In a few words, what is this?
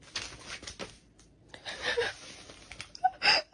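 rustling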